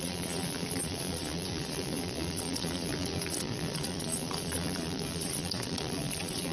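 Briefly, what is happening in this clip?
Beef tikka boti pieces sizzling and crackling as they fry in hot oil in a pan, over a steady low hum.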